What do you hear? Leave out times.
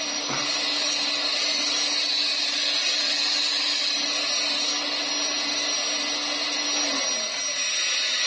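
Hydraulic pump of a 1:14.5 scale Metalhobi Hidromek H4 500 RC excavator running with a steady whine.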